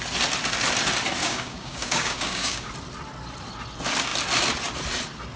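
Argentine sausages sizzling on a charcoal kettle grill, a hiss that swells and fades in uneven surges.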